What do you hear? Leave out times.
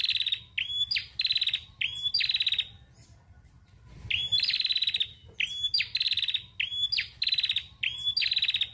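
Caged tailorbird calling.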